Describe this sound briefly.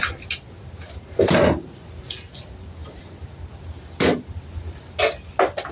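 Wire cutters and strippers working 14-gauge house wire.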